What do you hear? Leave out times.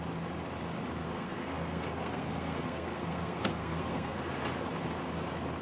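Small motorboat's engine running steadily at cruising speed, with water rushing along the hull and wind noise.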